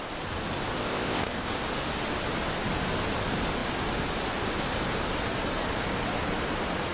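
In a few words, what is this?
waterfall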